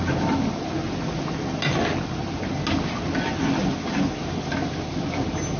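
Steel slotted skimmer clinking twice against an iron kadai, about a second apart, with a few fainter ticks, while fried vadais are lifted out of hot oil. Faint steady sizzling of the oil underneath.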